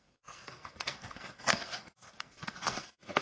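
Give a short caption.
Close-up handling sounds.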